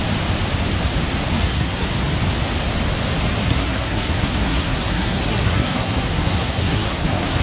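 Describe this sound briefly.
Loud, steady rush of a waterfall running high and strong after recent rain, the water plunging into a deep drop.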